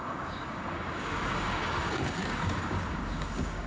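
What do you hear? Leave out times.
A vehicle passing by.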